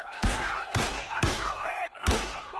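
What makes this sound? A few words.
gunshot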